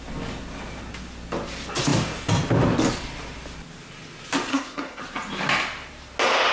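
Hollow plastic clunks and knocks as a jug of engine oil is set down on a concrete floor and the lid and spout of a plastic oil-filling container are handled, with a loud knock about two and a half seconds in and another about six seconds in.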